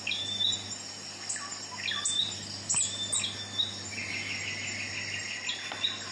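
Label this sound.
electric stapler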